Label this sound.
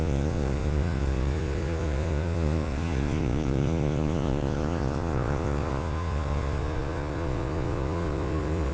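motorcycle engine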